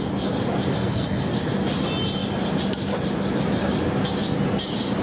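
Masala dosa sizzling on a large hot flat griddle, with short crackles over a steady, loud rushing noise and a faint low hum.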